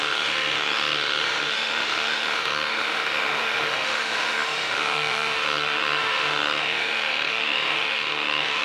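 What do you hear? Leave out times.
Milwaukee M18 Fuel impact driver hammering a 6-inch lag bolt into a log with a steady rattling run.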